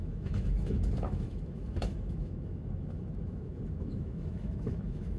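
Vehicle driving slowly, heard inside the cabin as a steady low rumble, with a heavy thump about half a second in and a few sharp clicks or knocks, the clearest about one and a half seconds in.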